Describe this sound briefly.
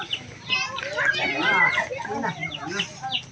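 Chickens clucking among the voices of people and children talking.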